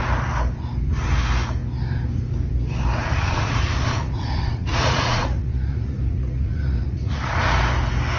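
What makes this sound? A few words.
breath blowing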